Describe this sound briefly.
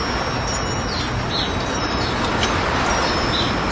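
Wind chimes ringing, with several long high tones that keep ringing and fade in and out, over a steady hiss.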